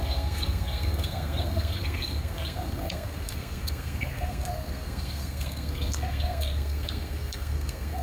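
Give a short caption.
Birds chirping.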